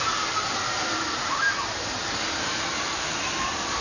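Wind rushing over a phone's microphone on a moving amusement ride, a steady loud rush, with faint voices and a low hum that comes and goes underneath.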